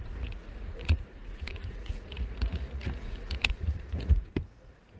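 Irregular low thumps and light knocks, several a second, ending suddenly about four and a half seconds in.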